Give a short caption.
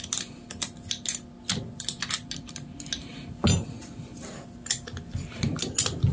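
Irregular light metallic clicks and clinks as a Garrett TE-62 turbocharger's center bearing housing, compressor backplate and a wrench are handled during teardown.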